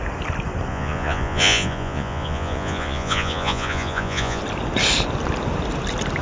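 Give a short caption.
Seawater sloshing and lapping right against a camera held at the surface, over a steady low rumble, with many small splashes and drips.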